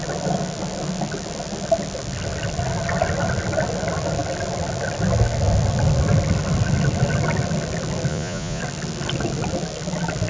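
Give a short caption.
Scuba regulator exhaust bubbles heard underwater through the camera housing.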